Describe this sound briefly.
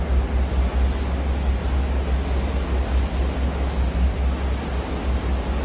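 Steady low rumble with an even rushing noise aboard a tour boat under way.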